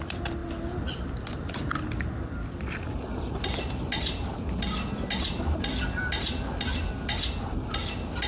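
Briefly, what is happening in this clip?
Fork beating raw eggs in a ceramic bowl.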